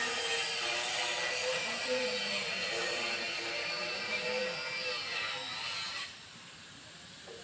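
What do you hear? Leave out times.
Power tool working on steel, with a loud high-pitched wavering whine, in two spells.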